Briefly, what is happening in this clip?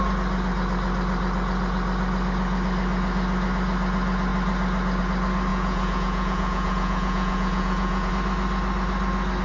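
Caterpillar 972G wheel loader's diesel engine idling steadily, with a thin high whine over the engine note, while the raised bucket is lowered.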